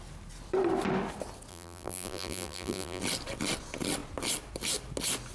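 Farrier's rasp filing the fiberglass casting material on a cast-on wood horseshoe, the final dressing of the cast. A louder scrape comes about half a second in, then a run of short strokes at about three a second.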